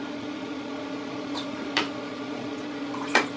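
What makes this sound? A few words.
splashing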